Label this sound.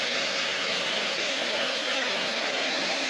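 waterfall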